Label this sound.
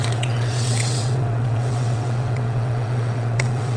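room hum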